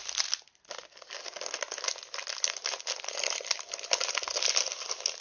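Clear plastic packaging from a diamond painting kit crinkling and rustling as it is handled, with a brief pause about half a second in.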